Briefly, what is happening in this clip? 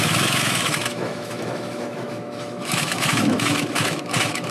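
Industrial post-bed sewing machine stitching leather boot uppers: several bursts of fast stitching over a steady motor hum.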